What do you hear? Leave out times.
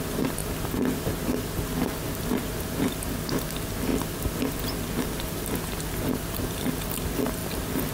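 Close-miked biting and crunching of pieces of edible clay.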